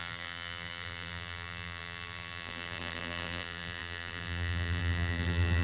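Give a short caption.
Cordless drill boring a hole through quarter-inch glass.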